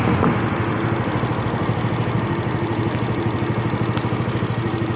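An engine idling steadily, with an even rapid pulse and a low hum.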